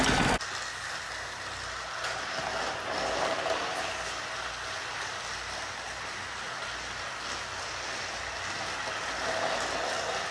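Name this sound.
toy train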